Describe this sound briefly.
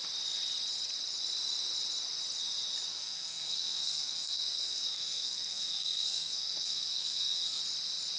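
Dusk chorus of crickets and other insects: several layers of steady, high, evenly pulsing trills going on without a break.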